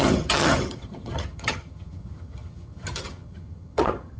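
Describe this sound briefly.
Cordless drill driving screws to fasten shade mounting brackets into the window frame.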